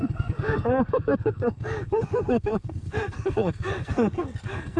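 Dirt bike engines running at low speed on a trail, with people talking over them.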